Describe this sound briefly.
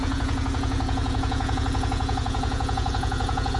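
Diesel engine of a small hydraulic water-well drilling rig running steadily while drilling.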